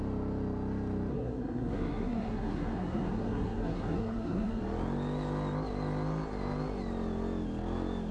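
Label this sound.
ATV engine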